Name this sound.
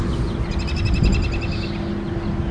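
bird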